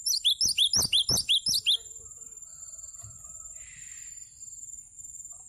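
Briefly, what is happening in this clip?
Cinereous tit singing: two fast phrases of about ten sharp, high repeated notes each.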